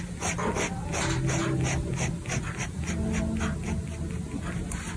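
Staedtler Pigment Liner 0.1 fine-tip pen scratching faintly on paper in quick, short, even strokes, about four a second, hatching in fur.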